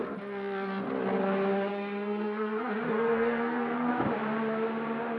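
Alfa Romeo 2.5 L V6 in the Juno Racing CH2 hillclimb prototype, run without sound restrictors, held at high revs up the climb. The pitch sags a little and rises again, with two brief breaks in the note about three and four seconds in.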